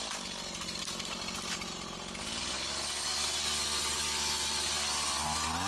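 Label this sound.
chainsaw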